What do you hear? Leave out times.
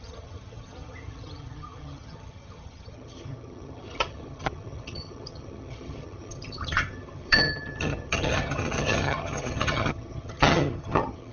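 Kitchen sounds over a steady low hum.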